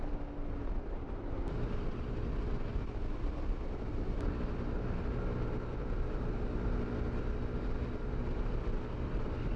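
Yamaha NMAX 155 scooter's single-cylinder engine running steadily at cruising speed, under a constant rush of wind on the microphone.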